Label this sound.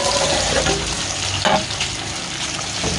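frying food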